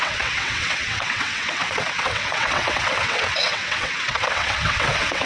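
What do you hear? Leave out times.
Heavy rain falling in a steady, dense hiss.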